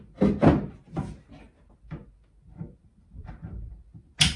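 Wooden boards knocking and clunking as they are fitted into a wooden shelving unit during assembly: a series of irregular knocks, two close together about half a second in, fainter taps through the middle and the loudest, sharpest clunk near the end.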